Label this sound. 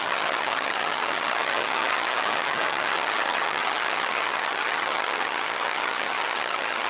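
rain and floodwater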